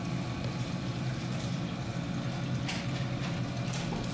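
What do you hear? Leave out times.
Reef aquarium water circulation: water steadily pouring and trickling, over a low steady hum.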